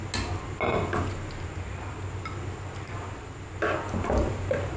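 Mostly near silence, with a few faint, soft clicks of a ladle against the pot and a glass serving dish as thick kheer is scooped out, a cluster near the start and another near the end.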